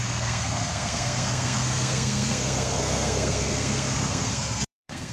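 A motor vehicle engine running steadily with a low, even hum and hiss; the sound cuts out for a split second near the end.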